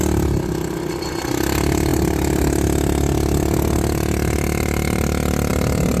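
Quad bike (ATV) engine running, then getting louder about one and a half seconds in as the bike pulls away over sand, and holding a steady drone.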